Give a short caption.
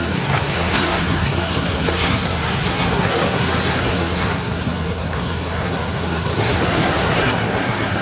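A boat's motor running steadily.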